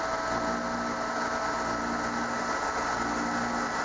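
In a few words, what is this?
belt sander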